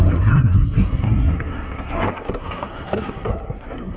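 Mountain bike rolling fast down a dirt forest trail: wind rumbling on the camera microphone, with tyre noise and quick rattling clicks from the bike over bumps. The wind rumble eases about halfway through, leaving mostly the rattles and tyre noise.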